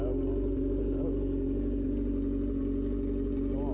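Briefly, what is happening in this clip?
Stunt motorcycle engine idling steadily while it warms up in the cold, with no revving. A few faint, short, higher sounds come over it.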